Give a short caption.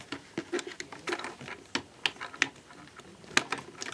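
Hard plastic Lego Technic parts being handled and snapped together: a run of irregular sharp clicks and rattles.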